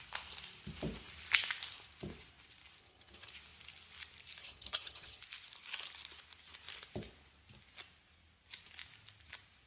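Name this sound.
foil wrapper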